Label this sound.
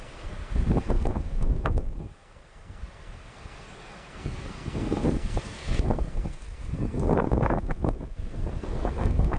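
wind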